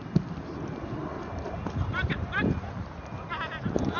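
Soccer players' short shouted calls across the pitch, a couple of brief bending shouts in the second half. A single sharp thump of a ball being kicked comes about a third of a second in.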